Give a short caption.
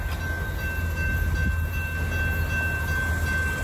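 Railroad grade crossing after a commuter train has gone by: the train fades into the distance as the crossing gate arms lift, with a low steady rumble and a thin steady tone.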